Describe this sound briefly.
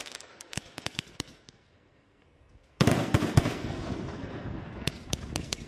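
Daytime fireworks batteries firing a dense, rapid string of shots and bangs.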